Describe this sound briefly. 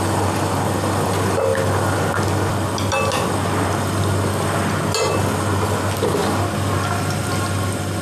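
Scattered clicks and taps of wooden chopsticks and utensils against a stainless steel pot over a steady hiss of hot water, as kale leaves are blanched and moved into cold water.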